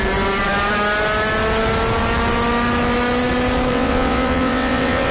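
IAME KA100 100cc two-stroke kart engine at full throttle, its pitch climbing slowly and steadily as the kart accelerates.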